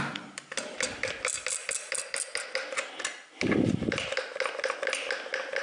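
Socket ratchet clicking in a fast, even run of ticks, about five or six a second, as a spark plug is worked out of the cylinder head of an air-cooled two-cylinder engine. A dull low thump about three and a half seconds in.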